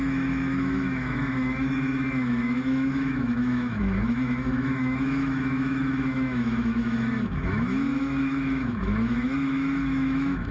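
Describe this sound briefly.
Polaris snowmobile engine running hard at high revs, its pitch dropping and swinging back up many times as the throttle is eased and reapplied.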